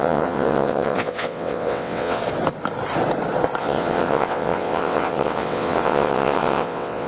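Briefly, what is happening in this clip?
Skateboard wheels rolling over rough concrete, a steady gritty rolling noise, broken by several sharp clacks of the board knocking against the ground.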